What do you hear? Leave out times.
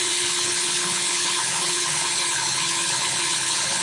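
Handheld rotary buffer with a small wire wheel running steadily at speed, a constant whine, as it grinds the rubber of a tubeless tyre's inner liner; the low grinding under the whine rises and falls a little as the wheel is pressed against the rubber. This is the buffing of the liner around the damage before a patch goes on.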